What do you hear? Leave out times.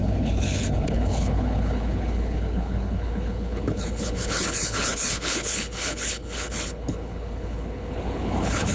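A plastic ice scraper is scraping frost off a car window in repeated short rasping strokes.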